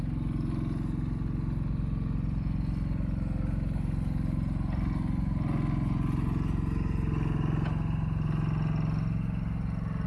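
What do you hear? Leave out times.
Engine of a TE10B 1-ton mini excavator running steadily as the boom and bucket are worked, with a few short knocks along the way.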